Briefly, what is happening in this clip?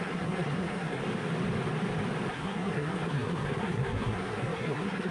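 Steady, even background noise with no distinct knocks or clicks.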